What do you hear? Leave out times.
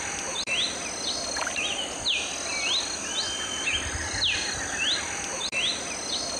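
Red-capped cardinal (Bolivian subspecies, Paroaria gularis cervicalis) singing.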